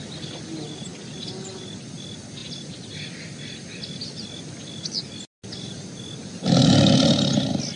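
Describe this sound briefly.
Tigers snarling.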